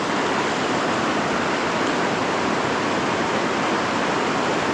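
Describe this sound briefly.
River rapids rushing steadily over boulders: an even, unbroken rush of whitewater.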